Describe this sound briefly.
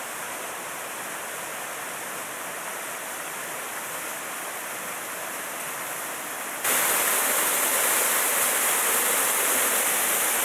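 Mountain stream rushing steadily over rocks.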